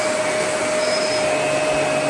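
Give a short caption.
Shark Navigator upright vacuum running steadily as it is pushed over carpet, with a steady motor whine at one pitch. It is a test run after its clog was cleared, and it runs normally.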